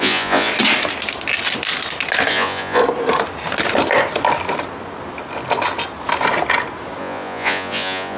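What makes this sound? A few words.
keys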